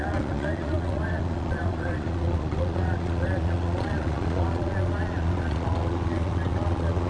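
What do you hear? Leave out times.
Vintage farm tractor engines running as the tractors drive slowly past one after another.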